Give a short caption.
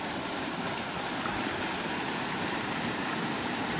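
Steady rushing of fast-flowing floodwater, an even roar without breaks, with a faint tone underneath that slowly wavers up and down.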